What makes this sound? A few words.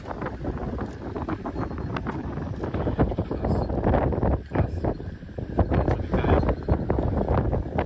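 wind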